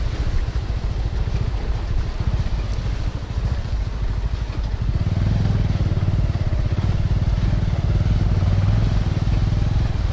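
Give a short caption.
Motorcycle engine running as the bike rides slowly over a slushy, muddy snow track.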